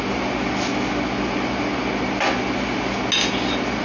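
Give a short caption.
Steady low hum of a room appliance, with a few scattered light clicks and taps of utensils.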